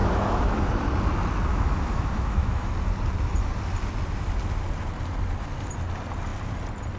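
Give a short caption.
Steady rush of wind and road noise on a bicycle-mounted action camera riding through city traffic, with cars and a bus nearby.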